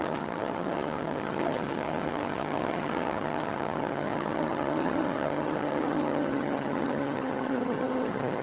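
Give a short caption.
Interior of a Škoda 15Tr articulated trolleybus on the move.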